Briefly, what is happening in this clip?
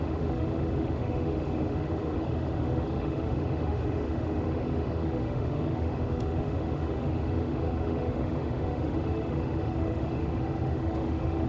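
Cabin noise of a Boeing 737-700 in flight, its CFM56-7B jet engines and the airflow making a steady drone with a strong low hum and faint steady whining tones above it.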